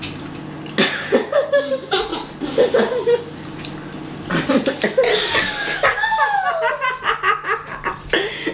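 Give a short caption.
A man and a young girl laughing and giggling in repeated bursts.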